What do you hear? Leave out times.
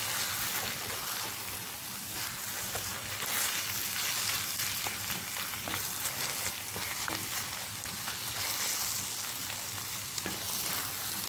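Sliced onions and tomatoes sizzling in a metal wok while a wooden spatula stirs and scrapes them, with occasional sharp ticks.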